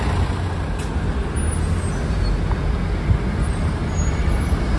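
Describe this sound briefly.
Street traffic around a bus and taxi rank: the engines of buses and cars running, a steady low rumble of road noise.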